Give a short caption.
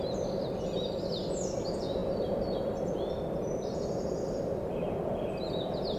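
Small songbirds chirping in many short, quick falling calls over a steady background noise: an outdoor nature ambience.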